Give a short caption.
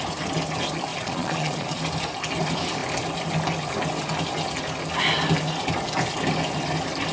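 Water running from a bath tap into a birth pool: a steady splashing rush as the pool fills.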